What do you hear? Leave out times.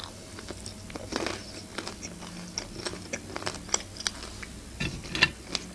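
Close-miked chewing and biting of fried pelmeni (pan-fried dumplings), a steady run of small wet mouth clicks with a few sharper bites.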